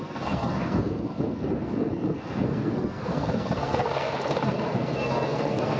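PZL W-3A Sokol search-and-rescue helicopter's twin turboshaft engines and main rotor running at lift-off power as it leaves the ground and climbs away: fast rotor beating under a steady turbine whine that grows clearer about halfway through.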